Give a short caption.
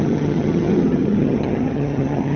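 Car wash dryer blowers blowing hard over the car, heard from inside the cabin as a loud, steady roar.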